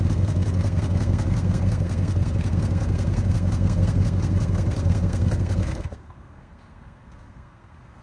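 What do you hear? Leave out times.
A 1966 Plymouth Barracuda's 318 two-barrel V8 idles through the exhaust.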